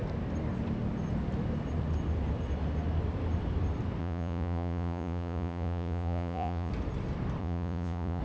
Sec., Xinyi Rd., Da’an Dist. - Traffic Sound
Traffic Sound
Zoom H2n MS+XY
Taipei City, Taiwan, 28 June 2015